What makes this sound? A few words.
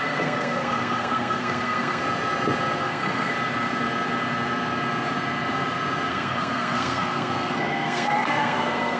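baking machine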